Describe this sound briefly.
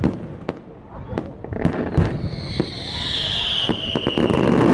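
Fireworks going off in quick succession.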